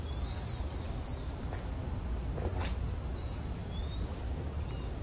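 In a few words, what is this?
insects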